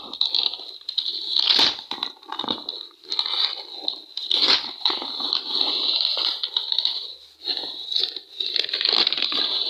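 Plastic wrapping crinkling and cardboard rubbing as a plastic-wrapped ream of copy paper is handled and slid out of a cardboard box. The rustling is irregular, with sharp snaps about two and five seconds in.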